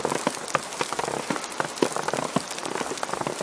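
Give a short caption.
Falling precipitation pattering steadily: a dense, irregular ticking over a soft hiss.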